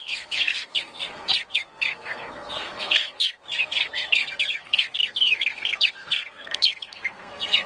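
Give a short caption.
A colony of purple martins chirping and chattering, many quick, gliding calls overlapping without pause.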